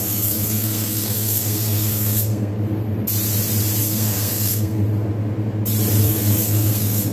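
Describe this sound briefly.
Paint spray gun hissing in repeated passes, cut off briefly several times between passes.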